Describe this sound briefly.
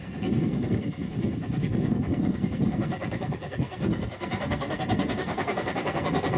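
Narrow-gauge steam locomotives working.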